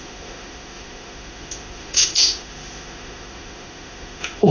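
Perfume atomizer spraying: one faint short spritz, then two quick hissing sprays close together a little past the middle, with a brief soft sound near the end.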